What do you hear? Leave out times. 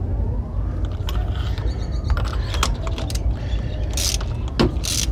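Hand ratchet wrench with a socket extension clicking in short bursts of strokes.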